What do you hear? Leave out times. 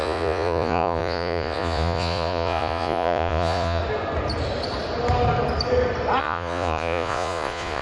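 Basketball being dribbled on a hardwood gym floor during a game.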